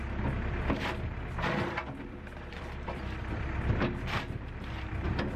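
A backhoe loader's bucket crushing a laptop into gravel, giving several sharp cracks and crunches of breaking plastic, glass and metal, a second or two apart. Under them runs the low, steady sound of the machine's diesel engine.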